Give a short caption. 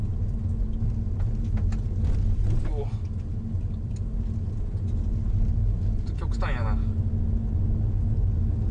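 Steady low rumble of road and engine noise inside the cabin of a Honda Odyssey RB3 minivan driving slowly along a narrow mountain road.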